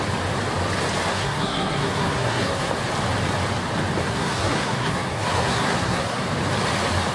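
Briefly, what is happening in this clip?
Steady splashing and washing of water as a swimmer dolphin-kicks through a pool, with no distinct separate strokes.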